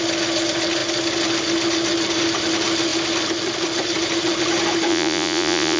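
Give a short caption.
Craftsman/Atlas 618 metal lathe being set up: scattered metal clicks and clanks from the chuck and tool post over a low steady hum.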